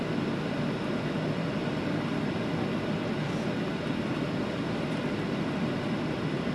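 Steady cabin noise of a Boeing 737 descending on approach, heard from a seat over the wing: an even rush of engine and airflow with no changes.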